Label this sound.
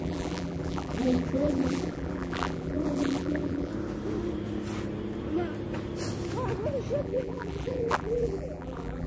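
voices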